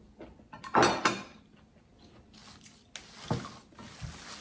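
Eating crispy batter-fried mushrooms, with a short loud mouth sound about a second in. From about three seconds in, a pile of fresh katuk leaves rustles and crackles as a hand rummages through it.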